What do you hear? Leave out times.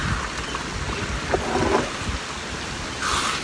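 Thick sweet glutinous rice and jackfruit mixture bubbling and simmering in a wide metal pan, a steady hissing, popping sound.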